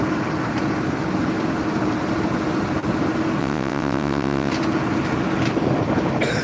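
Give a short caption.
Cab noise of a heavy vehicle driving at speed: a steady engine drone with a constant hum over road and wind noise.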